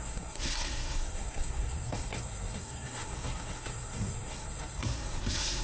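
Insects buzzing in one steady high tone, with two short rushes of rustling noise, about half a second in and near the end, and a few soft knocks.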